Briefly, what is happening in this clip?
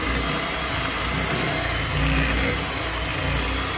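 Kenwood electric hand mixer running, its beaters creaming butter and brown sugar in a plastic bowl.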